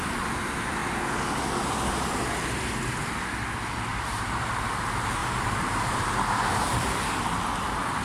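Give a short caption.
Road traffic: cars passing one after another, a steady tyre-and-engine noise that swells and fades as each goes by.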